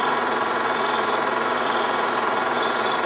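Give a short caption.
Film projector running: a steady mechanical whir and clatter from its motor and film transport.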